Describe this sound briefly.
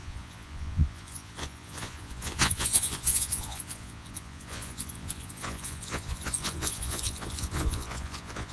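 Metal tags on a small dog's collar jingling in scattered bursts as it moves about, mixed with knocks and rustling from close handling.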